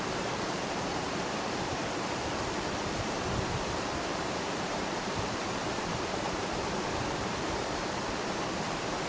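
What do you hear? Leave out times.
Flash-flooded mountain stream, swollen and muddy, rushing loudly and steadily through a gorge.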